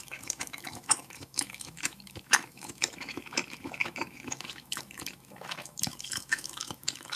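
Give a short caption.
Close-miked chewing of tteokbokki, chewy rice cakes and fish cake in a thick spicy sauce, with many small mouth clicks and smacks.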